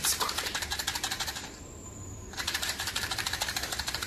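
A fast, even run of sharp mechanical clicks, more than ten a second, that stops for about a second partway through and then starts again.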